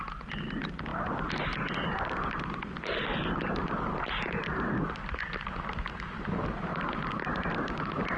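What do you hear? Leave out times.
Ride noise from a bicycle on a wet paved path: wind rumbling on the microphone and a rising and falling hiss of tyres on wet pavement, with many small ticks and knocks throughout.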